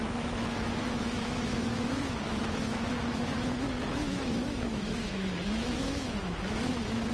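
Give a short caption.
FreeBird One drone's electric motors and enclosed propellers, heard from its onboard camera: a steady hum whose pitch keeps wavering up and down as the motors correct against gusts of 45–50 mph wind. Wind rushes hard over the microphone throughout.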